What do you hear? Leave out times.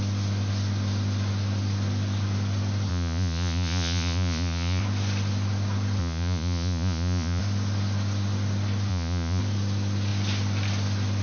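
A steady low hum, unchanging throughout, with light rustling and clicks from a seasoning packet being handled and opened.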